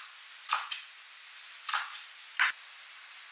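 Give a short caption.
Chef's knife chopping celery on a wooden cutting board.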